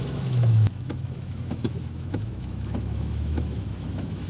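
Car driving in heavy rain, heard from inside the cabin: a steady low rumble with raindrops ticking sharply on the glass and roof. A louder stretch of rumble cuts off suddenly about a second in.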